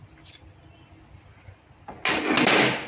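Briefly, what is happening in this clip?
One sharp knock from handling the parts of a homemade roller bearing puller.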